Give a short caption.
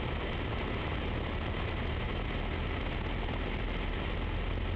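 Cessna 152's four-cylinder Lycoming engine and propeller heard from inside the cabin in flight, a loud steady drone.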